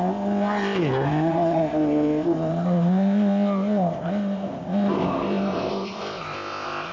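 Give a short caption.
Rally cars driven hard on loose gravel in three separate passes, a Ford Fiesta and a Mitsubishi Lancer Evolution among them. Engines rev up and fall away again and again through gear changes and lifts, with tyres on the gravel.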